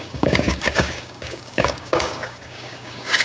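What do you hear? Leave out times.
Pizza dough being kneaded by hand in a plastic mixing bowl.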